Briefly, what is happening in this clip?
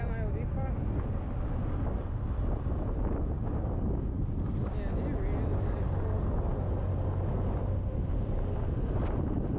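Motorcycle engine running steadily under way, with a loud, constant rush of wind and road noise over the microphone.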